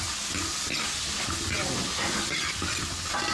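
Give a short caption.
Chopped carrots, green beans and peas sizzling as they sauté in a metal pot, stirred with a perforated steel skimmer that scrapes and clinks against the pot over and over, the pot ringing briefly at some strokes.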